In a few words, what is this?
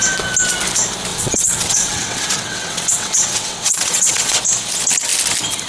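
cardinal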